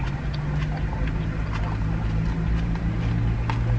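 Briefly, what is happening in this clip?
Close-up eating sounds: chewing salad and a plastic fork giving scattered light clicks against a plastic bowl, over a steady low hum inside a car cabin.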